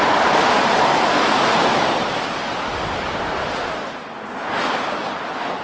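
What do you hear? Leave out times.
Steady hiss of car tyres on a rain-soaked highway, with wind on the microphone.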